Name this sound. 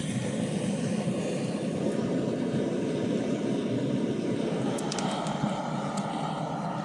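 blowtorch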